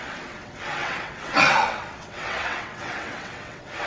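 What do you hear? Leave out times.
A man breathing hard and rhythmically through a set of barbell bent-over rows.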